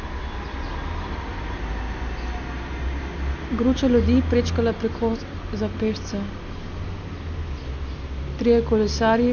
writing reading window, Karl Liebknecht Straße, Berlin, Germany - may 19 2013, 10:41